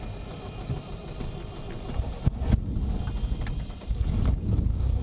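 Cessna 152's Lycoming O-235 four-cylinder engine being started, heard from inside the cockpit: uneven low thumps of the starter cranking it, then about three and a half seconds in it catches and runs on steadily and louder.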